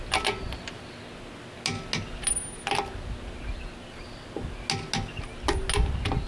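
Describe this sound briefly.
Click-type torque wrench tightening a trailer wheel's lug nuts to 95 ft-lb.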